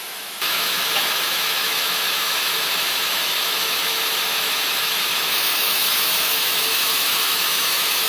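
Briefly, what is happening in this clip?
Sawmill machinery running, including a band saw cutting lengthwise through a log, as a steady, loud, hiss-like din strongest in the high pitches.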